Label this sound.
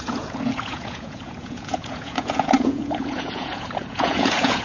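water splashing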